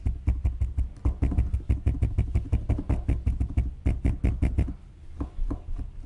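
Rapid fingertip taps, about six a second, pressing a lump of putty down onto a small mould base on a tabletop, each tap a dull knock with a click; a few slower taps follow near the end.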